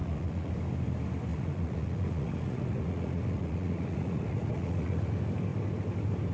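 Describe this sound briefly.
Steady low engine rumble with water rushing along the hulls, from a pilot service boat running alongside a moving ship.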